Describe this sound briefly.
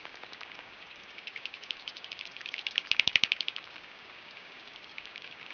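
Pipistrelle bat echolocation calls heard through a heterodyning bat detector tuned to 44 kHz: rapid trains of clicks over a steady hiss.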